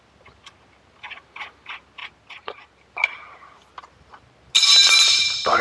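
Small metal clicks, about three a second, of a crescent wrench being worked on a threaded metal hose fitting, with one sharper click, then a loud high-pitched metallic screech lasting about a second near the end.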